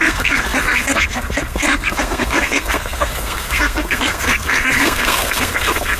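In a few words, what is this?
duck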